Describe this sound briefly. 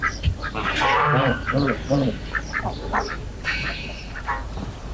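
Farmyard poultry calling: a run of short clucks.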